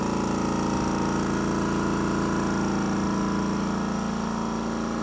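Stealth 3-gallon, 1 HP oil-free air compressor running steadily, its motor and pump humming as it refills the tank.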